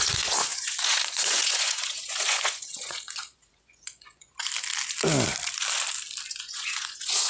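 Footsteps crunching through dry fallen leaves and twigs on a forest floor, stopping for about a second midway, with a short falling tone about four and a half seconds in.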